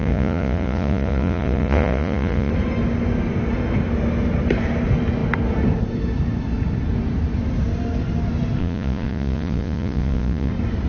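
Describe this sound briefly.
Treadmill running at walking pace: a steady low motor hum and belt rumble.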